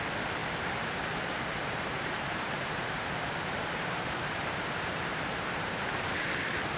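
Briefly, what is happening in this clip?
Steady rushing wind noise of a car driving along at speed.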